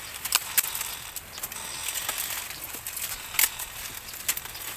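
Dry bamboo twigs and stems crackling and snapping in short, scattered clicks as a person climbs through a dense bamboo clump, over a soft steady hiss.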